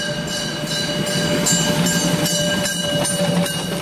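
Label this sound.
steam locomotive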